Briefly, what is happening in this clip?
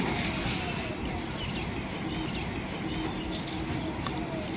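Insects chirping outdoors.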